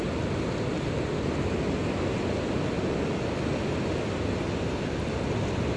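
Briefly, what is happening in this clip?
Steady low rumble of wind on the microphone over sea surf washing across reef rocks.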